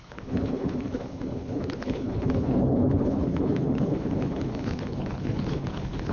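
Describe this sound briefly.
Light rain with drops ticking on a surface.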